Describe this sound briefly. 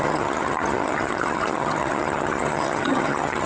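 Thick spiced duck stew simmering and bubbling in a wok pan, with small pops throughout, while a spatula stirs through the sauce.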